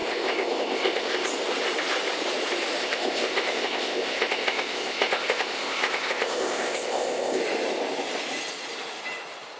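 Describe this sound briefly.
A long freight train of open-top wagons rolling past close by, its wheels clicking steadily over the rail joints.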